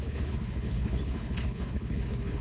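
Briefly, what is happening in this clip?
A terry towel rubbing a wet baby monkey's fur.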